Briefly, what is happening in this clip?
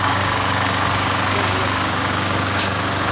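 A machine's motor running steadily and loudly.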